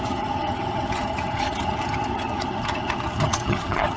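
Small clicks and taps of plastic RC truck chassis parts being handled and fitted by hand on a workbench, with a louder short knock about three and a half seconds in, over a steady background hum.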